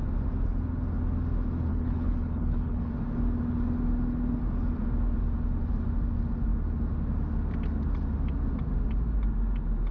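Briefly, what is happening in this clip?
BMW roadster on the road with the top down, wind and tyre rumble throughout. The engine hums at a steady speed.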